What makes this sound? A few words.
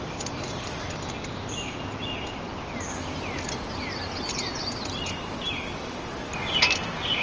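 songbird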